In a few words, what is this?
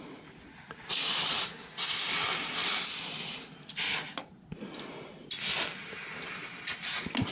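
brazing torch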